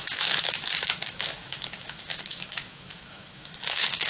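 Clear plastic wrapping crinkling and crackling in the fingers as a small wrapped packet is picked open, with a brief lull shortly before the end.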